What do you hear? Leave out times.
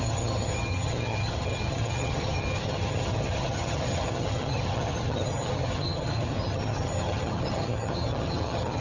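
Zoomlion crawler bulldozer's diesel engine running steadily under load with a low drone, while its steel tracks squeal and grind as it pushes gravel.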